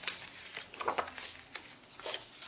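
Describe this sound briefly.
Paper recipe cards and envelopes being handled and shuffled by hand: irregular rustling and crinkling in short bursts.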